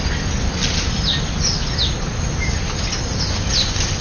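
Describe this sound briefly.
A flock of European starlings calling at a food pile: scattered short whistles, squeaks and chatter, some sliding up and some down in pitch.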